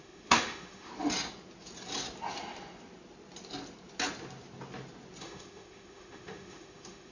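Clatter of a metal-finned GPU heatsink being handled and fitted by hand: a sharp knock about half a second in, then short rattles and scrapes, another click just past halfway, and lighter ticks after.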